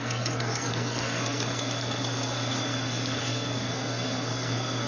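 Brother HL-L6400DW laser printer starting a print job: a motor spins up with a rising whine about half a second in, then holds a steady high whine over a low hum and the printer's even running noise.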